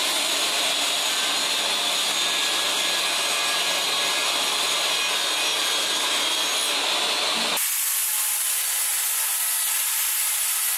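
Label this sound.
table saw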